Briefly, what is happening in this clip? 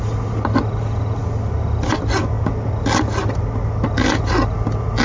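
Knife chopping onion and carrot: irregular sharp knocks, at times several in quick succession, over a steady low hum.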